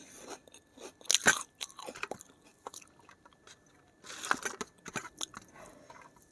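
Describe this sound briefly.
Close-miked mouth sounds of eating.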